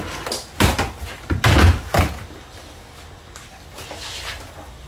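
Plastic freezer baskets clattering as they are lifted and set into place in a chest freezer: several sharp knocks in the first two seconds or so, then softer handling noise.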